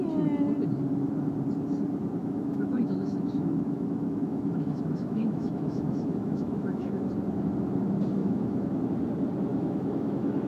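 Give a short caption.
Steady engine and road drone of a moving car, heard from inside the cabin, with a low hum throughout.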